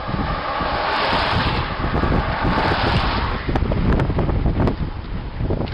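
Two cars passing close by in quick succession on a wet road, their tyres hissing in two swells that fade about three and a half seconds in. Heavy wind buffeting on the microphone runs throughout and is loudest in the second half.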